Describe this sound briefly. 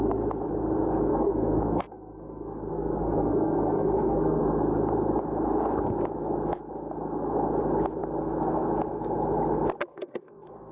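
Underwater, a boat's motor hums steadily, carried through the water as a low drone of several even tones.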